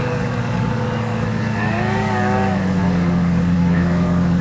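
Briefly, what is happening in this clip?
Snowmobile engines revving, their pitch rising and falling.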